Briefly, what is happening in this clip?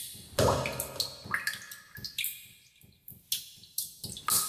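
Water droplets dripping into a pool in a cave.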